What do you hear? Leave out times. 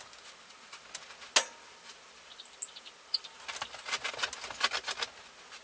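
Labradoodle digging and pawing at a comforter on a bed.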